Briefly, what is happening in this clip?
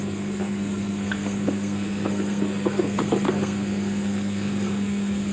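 Golf ball washing machine running: a steady electric motor hum under a constant wash of noise, with scattered light clicks of balls knocking together and against the steel trough.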